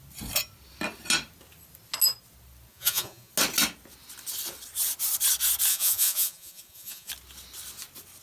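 Hands working a thin card strip against a wooden mallet head held in a vise: several light taps and knocks, the sharpest a little under two and a half seconds in, then about a second and a half of quick rubbing strokes against the wood, around six a second, and soft handling as the strip is peeled away.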